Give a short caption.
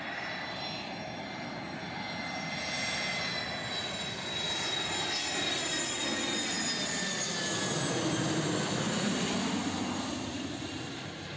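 Antonov An-72's two turbofan engines growing steadily louder on landing approach.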